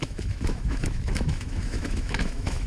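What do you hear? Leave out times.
Norco Range 29 full-suspension mountain bike descending a dirt singletrack at speed: a steady low rumble of tyres over the trail, with frequent clicks and rattles from the bike over roots and bumps.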